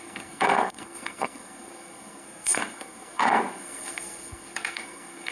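Cat5 network cable being cut to length with wire cutters and handled: a few sharp snips and clicks, with two louder knocks, one under half a second in and one past halfway.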